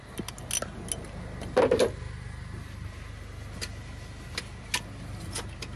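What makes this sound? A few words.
hand tools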